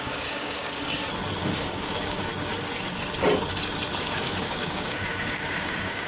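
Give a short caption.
Chicken and potato curry cooking in a non-stick pan and stirred with a wooden spatula: soft, wet sizzling and stirring.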